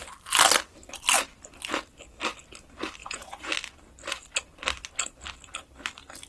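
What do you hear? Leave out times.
Close-miked crunching and chewing of mantis shrimp.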